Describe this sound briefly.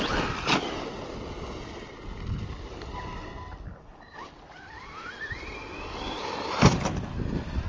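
Brushless electric motor of an Arrma Mojave 1/8-scale RC monster truck on a 5S battery, whining up and down in pitch as it accelerates and lets off.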